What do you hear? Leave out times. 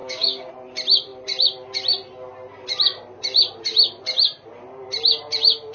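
Scarlet minivet (sepah raja) calling.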